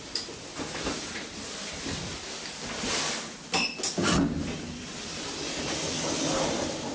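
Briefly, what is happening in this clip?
Asea-Graham traction elevator running, heard from inside the car: a steady hum with a few light clicks.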